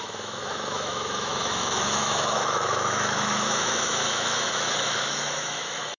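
A motor vehicle's engine passing by, growing louder for about two and a half seconds and then slowly fading, with a rough rattling edge. It cuts off suddenly near the end.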